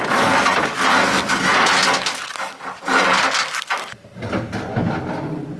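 Rustling and scraping as a rope is coiled and handled against sheet metal loaded in a pickup bed, in several loud bursts with a short break about three and a half seconds in.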